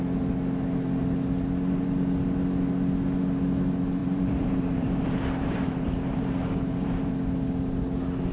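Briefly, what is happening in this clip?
Sea-Doo personal watercraft engine running steadily at cruising speed, a constant drone.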